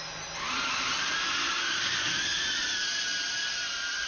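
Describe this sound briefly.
GEPRC Cinelog25 FPV quadcopter's four small brushless motors (GR1404 4500kv) spinning up at idle with a high whine.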